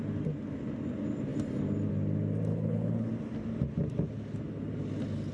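BMW N55 turbocharged straight-six, running an MHD Stage 2+ tune, driving at light throttle as heard from inside the cabin. The engine note steadies and grows stronger about one and a half seconds in, breaks off briefly near four seconds, then carries on.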